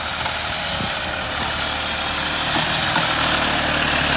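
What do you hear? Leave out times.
Diesel engine of a John Deere tractor running steadily as it pulls a nine-tyne rigid cultivator through the soil, getting louder as it comes close.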